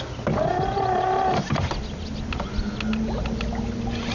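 Lew's Mach 1 baitcasting reel cranked hard to bring in a hooked bass: a whir that holds for about a second, then a lower, steady whir over the last second and a half, with a few knocks.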